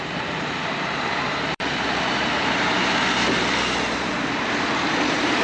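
Street traffic on the road beside the promenade: a vehicle passes, swelling to its loudest in the middle and easing off near the end, over a steady hum of traffic. The sound cuts out completely for a split second about one and a half seconds in.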